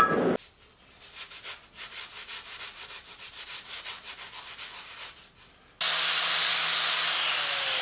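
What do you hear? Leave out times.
Steel armor plate, heated until a magnet no longer sticks to it, held in tongs in a quench tank, the quenchant boiling and sizzling steadily as the steel hardens.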